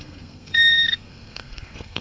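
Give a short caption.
Garrett handheld pinpointer sounding its high alert tone in on-off bursts of uneven length as the probe is moved through loose soil around a buried metal target.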